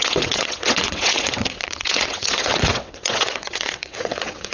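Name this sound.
plastic wrapper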